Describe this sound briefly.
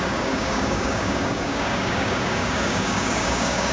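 Steady city street traffic noise, with cars and other road vehicles running past.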